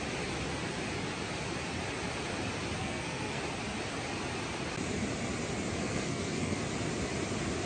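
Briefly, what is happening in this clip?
Steady rushing of river water flowing over rocks.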